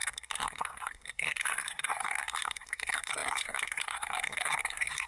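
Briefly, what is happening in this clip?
Water gurgling and bubbling heard underwater.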